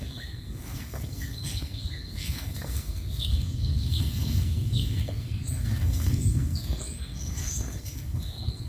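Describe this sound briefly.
Small birds chirping with short high calls over a low rumble of wind.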